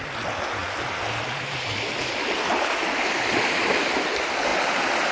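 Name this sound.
lake waves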